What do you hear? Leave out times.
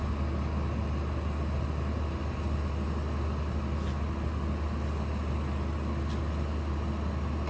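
Steady low mechanical drone of a rubber-tyred gantry crane's drive and power unit running as it holds a suspended load, with a few faint ticks.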